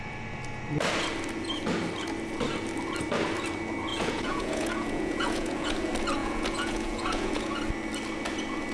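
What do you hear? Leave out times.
Candy packaging. First plastic bags and wrappers rustle as they are handled.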